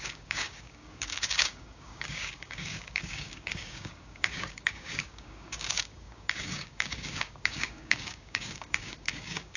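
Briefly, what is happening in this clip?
A paintbrush stroking acrylic paint onto a collaged paper page: faint, quick, scratchy swishes in an uneven run, now and then a dab as the brush is reloaded.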